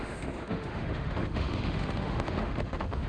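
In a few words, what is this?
wind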